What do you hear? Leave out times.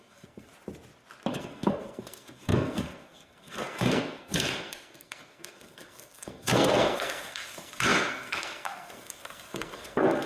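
Drywall being pried and broken away from the studs with a pry bar: irregular thuds, scrapes and cracks of the gypsum board snapping.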